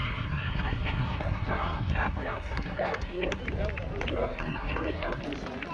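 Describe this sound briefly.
Indistinct voices of players and spectators chattering and calling, over a steady low rumble.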